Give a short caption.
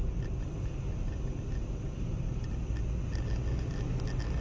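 A car driving along a city street, heard from inside the cabin through a dashcam microphone.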